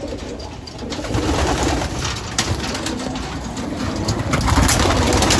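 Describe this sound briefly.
Racing pigeons cooing in their loft.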